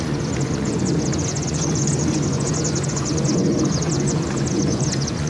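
Outdoor ambience of rapid, high-pitched chirping from small birds over a low steady hum, with a soft rumble that swells about three and a half seconds in.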